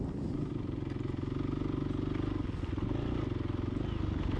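Dirt motorcycle's engine running steadily while riding, getting louder about four seconds in.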